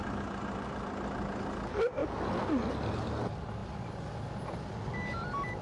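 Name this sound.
vehicle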